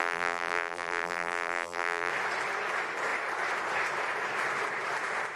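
Audience applauding steadily: a roomful of people clapping after a speech.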